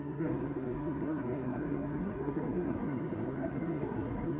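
Steady cabin noise of a Boeing 737-900ER taxiing, its CFM56 jet engines at idle: a constant low hum with several steady tones held throughout.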